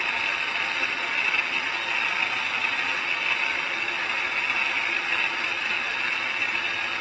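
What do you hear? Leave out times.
Steady running noise inside the cab of a Holmer Terra Variant 600 self-propelled slurry applicator as it works slurry into stubble with a cultivator.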